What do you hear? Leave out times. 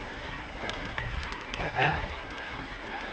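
Mountain bike ridden over a dirt track: tyres rumbling on the ground and the bike rattling, with wind buffeting the microphone.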